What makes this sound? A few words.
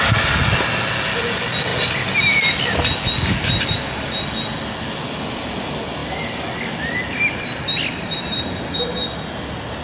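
birds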